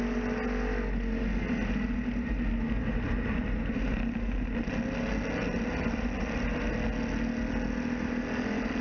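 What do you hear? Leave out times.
Race car engine heard on board at racing speed, its pitch climbing steadily down each straight.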